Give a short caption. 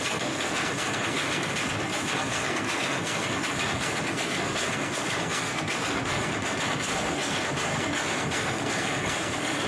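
Several large barrel drums beaten with sticks together in a loud, dense, unbroken rhythm, close to the microphone.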